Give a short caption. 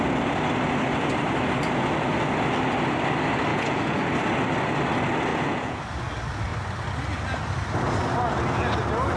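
Steady rush of highway traffic passing close by.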